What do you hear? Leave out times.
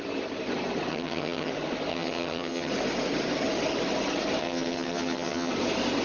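Many cooling fans of a crypto mining farm running together, GPU mining rigs, ASIC miners and a large drum fan: a steady rush of air with humming tones underneath.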